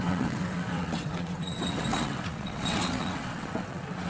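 Jeep Wrangler engine running steadily at low speed as it crawls over rocks, with a few sharp knocks and scrapes from the tyres and underside on rock.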